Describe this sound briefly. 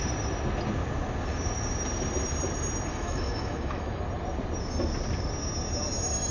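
JNR 189 series railcars rolling slowly along yard track, their wheels squealing in thin, high, wavering tones that come and go over a steady rumble of wheels on rail.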